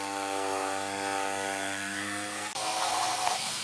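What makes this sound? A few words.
jigsaw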